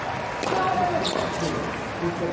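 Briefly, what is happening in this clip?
Tennis rally on a hard court: racquet strikes and ball bounces as sharp pops at uneven intervals.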